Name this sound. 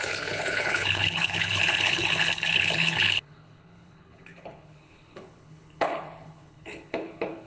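pouring water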